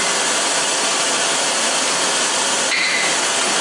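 Oxy-acetylene rosebud heating torch burning with a steady hiss.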